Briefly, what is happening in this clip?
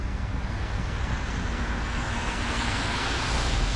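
Car driving on a wet road in heavy rain: a steady low engine hum under continuous tyre and wind hiss. The hiss swells up and fades again several times.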